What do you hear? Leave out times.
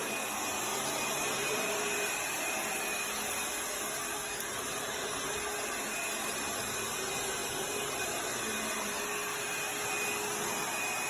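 Dirt Devil Breeze upright vacuum cleaner running steadily, a whine over the rush of suction, as it is pushed across a shag rug and a wood floor.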